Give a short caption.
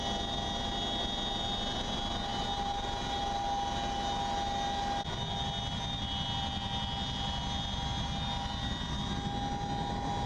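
Boeing CH-47 Chinook twin-rotor helicopter in flight, heard from on board: a loud, steady din of rotors and engines with a constant high-pitched whine over it.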